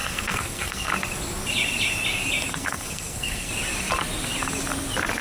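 Rural outdoor ambience: insects trilling steadily and birds chirping, with a few faint ticks and a short cluster of sharp sounds near the end.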